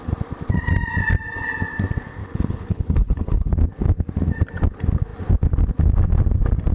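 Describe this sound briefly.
A vehicle driving through an unlit rock tunnel: a loud low rumble of engine and tyres, with many knocks from the rough road surface.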